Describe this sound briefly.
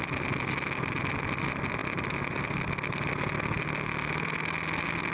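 Sport motorcycle engine running at road speed under a steady rush of wind and road noise, its pitch shifting a little as the rider rolls the throttle on and off through the bends.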